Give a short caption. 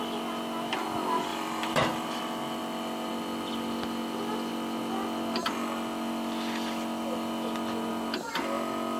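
Electric starter of a Tasco KB 250 thermal fogging machine, held on and buzzing steadily.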